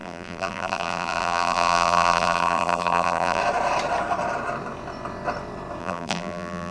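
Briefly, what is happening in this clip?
Keurig K55 single-serve coffee maker finishing a brew: coffee trickles into a mug.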